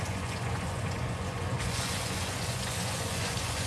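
Whole fish frying in hot oil in a wok, sizzling steadily as a wooden spatula turns them, over a steady low hum. The sizzle grows louder and brighter about two seconds in.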